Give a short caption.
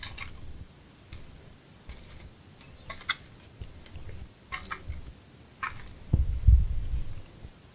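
Small parts packaging and storage being rummaged through.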